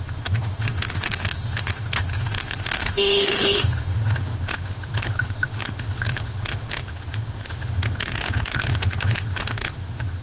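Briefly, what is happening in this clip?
Maruti Suzuki Vitara Brezza driving slowly over a rough gravel track: a low engine hum under frequent clicks and rattles from stones and the shaking car.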